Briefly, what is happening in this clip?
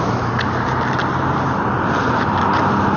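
Road traffic.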